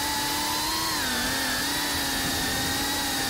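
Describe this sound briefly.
GEPRC cinewhoop FPV drone's motors and ducted propellers whining loudly and steadily.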